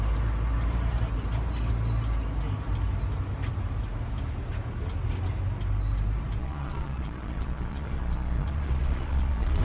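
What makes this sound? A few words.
bus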